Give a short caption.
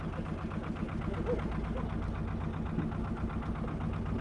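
Rescue boat's engine idling steadily while the boat lies alongside people in the water.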